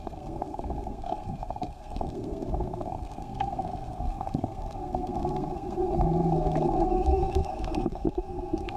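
Muffled, steady rushing and bubbling of water heard through an underwater camera, a dull band of noise dotted with small clicks and pops, growing a little louder in the second half.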